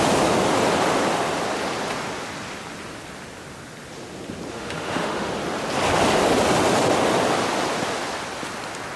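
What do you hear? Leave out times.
Surf.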